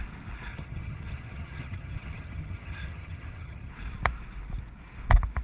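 Horse cantering over a dirt track, its hoofbeats thudding low under steady wind rushing over the rider's helmet microphone. A few sharp clicks come near the end, the loudest a little after four and a half seconds in.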